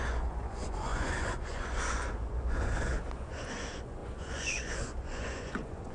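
A person breathing heavily right at the microphone, a run of short hissy breaths, over a low rumble that dies away about three seconds in.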